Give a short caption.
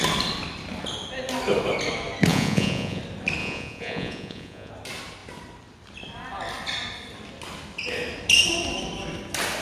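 Badminton rally: rackets striking the shuttlecock in irregular sharp cracks, with footsteps on a wooden court floor and voices carrying through a large hall.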